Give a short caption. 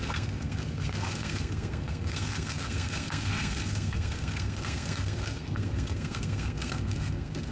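Plastic bubble wrap crinkling and rustling as it is handled and cut open, with scattered sharp clicks and scissor snips, over a steady low hum.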